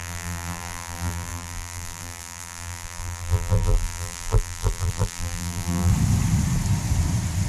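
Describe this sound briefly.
Heavy thunderstorm rain falling steadily as a dense hiss. Scattered sharp knocks sound through it.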